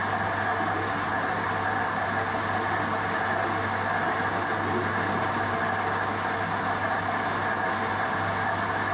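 LG Direct Drive front-loading washing machine partway through a 60-degree wash: the drum turning a load of bedding, with a steady hum and a few steady higher tones and no separate knocks.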